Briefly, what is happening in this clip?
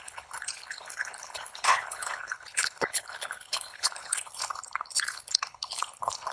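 Metal ladle stirring a watery curry in a large aluminium pot: faint liquid sloshing with a few sharp clinks of the ladle against the pot.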